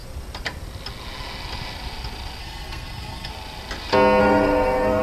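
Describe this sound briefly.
Wall clock with the crossed-arrows mark ticking steadily.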